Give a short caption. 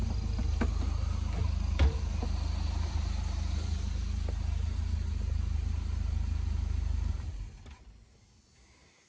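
A 180-horsepower MerCruiser boat engine running steadily while it is tested out of the water on a hose hookup.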